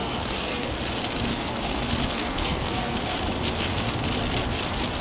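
Rain hitting a car's windshield over steady tyre and road noise on a wet highway, heard from inside the car.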